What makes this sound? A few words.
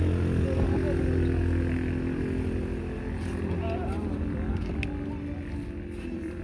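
vehicle engine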